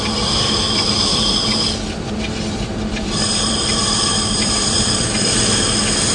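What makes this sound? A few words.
pottery trimming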